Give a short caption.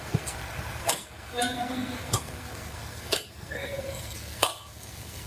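Badminton rally.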